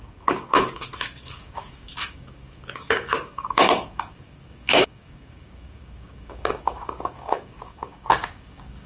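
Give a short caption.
Small plastic slime containers being handled and opened: an irregular series of sharp clicks, snaps and crackles of plastic lids.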